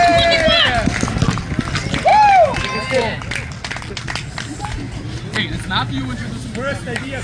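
A long drawn-out shout that slides slowly down in pitch and breaks off about half a second in, then a sharp thud of a soccer ball being kicked about a second in, the loudest sound here. A short shout follows, then fainter scattered voices across the field.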